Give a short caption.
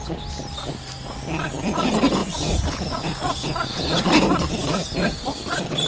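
Vervet monkeys fighting.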